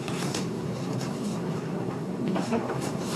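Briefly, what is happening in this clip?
A sheet of paper being folded and creased by hand: faint rustling with a few sharper crinkles.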